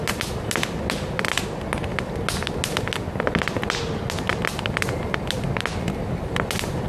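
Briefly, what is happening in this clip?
Campfire of dry twigs and sticks crackling.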